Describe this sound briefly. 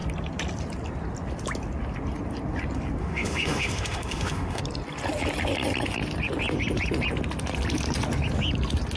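Mute swans and cygnets dabbling in shallow water, sifting seeds with their bills.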